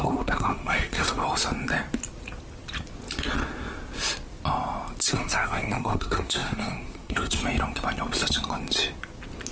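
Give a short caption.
Close-miked chewing of fried rice cakes (tteok), with many short wet mouth clicks, and whispering between bites.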